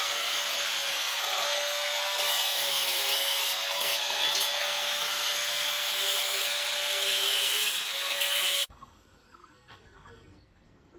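Handheld electric angle grinder spinning up with a rising whine, then running steadily with a loud grinding hiss against a metal frame pipe. It cuts off abruptly about nine seconds in, leaving only faint background.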